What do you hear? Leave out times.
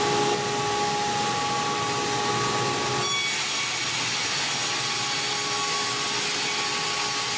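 WRAVOR WRC 1000 horizontal band sawmill sawing a squared timber: a steady, loud cutting noise with a constant whine.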